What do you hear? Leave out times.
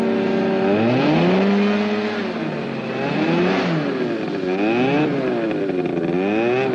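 Pindair Skima 4 hovercraft engine running at a steady pitch.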